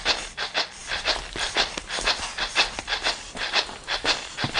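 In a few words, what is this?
dog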